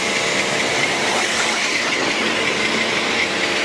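Pressure washer running and spraying soapy water through a foam cannon: a steady motor hum under the hiss of the water jet.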